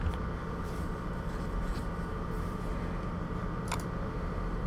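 Computer mouse clicks: a sharp click at the start and another about four seconds in, with a few fainter ticks between, over a steady low hum of room noise.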